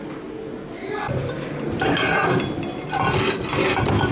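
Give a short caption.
Old vise's metal parts clanking and clinking as it is taken apart and handled on a wooden board and workbench: irregular knocks of heavy iron pieces, with small rattles of nuts and the screw.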